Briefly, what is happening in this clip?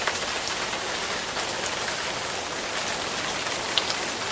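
Steady rain hiss with scattered drop ticks.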